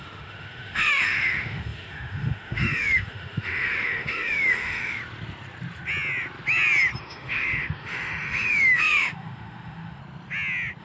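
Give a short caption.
Crows cawing again and again, many short falling calls, often overlapping one another.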